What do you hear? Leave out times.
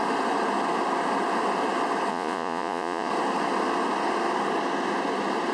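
Emergency-vehicle engines idling, a loud, steady mechanical drone with no break.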